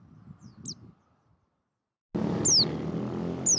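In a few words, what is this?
white-eye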